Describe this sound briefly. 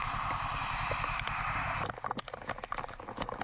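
Steady hiss of traffic on a wet road.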